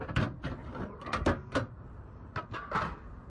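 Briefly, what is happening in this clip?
Galvanized sheet-metal panel of a Mission Multi-Pitch evaporative cooler roof jack being lifted and worked loose by hand.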